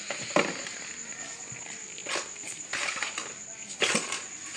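A few soft knocks and taps on a hard floor, a second or two apart, the first the loudest: a crawling baby's hands and a small toy box touching the floor.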